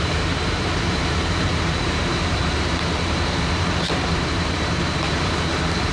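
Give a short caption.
Steady low hum with a few short sharp clicks and knocks of hand work.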